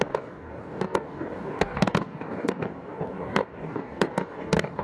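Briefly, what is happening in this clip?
Fireworks display: aerial shells bursting in quick, irregular succession, many sharp bangs over a continuous rumble.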